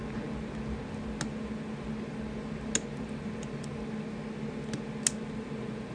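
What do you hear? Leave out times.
Sporadic light metallic clicks of a pick and tension tool inside an ASSA Ruko Flexcore lock cylinder, about ten spread over the stretch, as tension is eased to let an overset pin back down and reset the lock. A steady low hum runs underneath.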